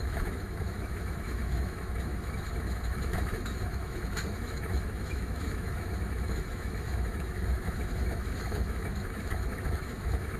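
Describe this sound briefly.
IMT 539 tractor's three-cylinder diesel engine running steadily under load, pulling a harrow.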